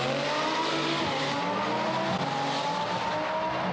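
Alpha 12 twin-turbo Audi R8 V10 accelerating at full throttle from a rolling start, loud, alongside a second race car. The engine note climbs in pitch and dips at upshifts about a second in and again past two seconds.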